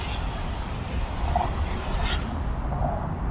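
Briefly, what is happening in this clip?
City street ambience of a busy avenue.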